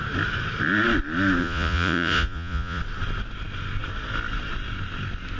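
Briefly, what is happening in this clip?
Motocross bike engine revving hard, its pitch climbing and dropping again and again as the rider accelerates, shifts and backs off.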